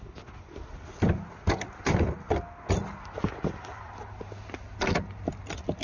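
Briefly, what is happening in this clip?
Metal clinking and knocking of a ride-on railroad car's cast-iron coupler and its safety chain being worked by hand.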